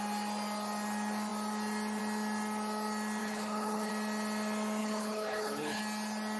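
Skil 280-watt variable-speed orbital finishing sander running at a steady speed as it sands a board, a loud, even motor hum with a whine above it.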